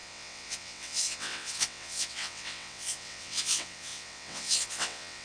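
Scattered light clicks and taps of handling noise, in a few short clusters, over a faint steady low hum.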